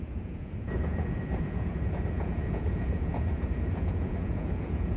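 Low, steady rumble of an underground railway station, starting abruptly about a second in, with a thin steady high whine and faint irregular clicks on top.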